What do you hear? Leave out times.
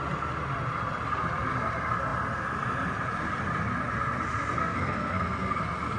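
Busy exhibition hall ambience: indistinct crowd chatter over a steady hum and a continuous whine.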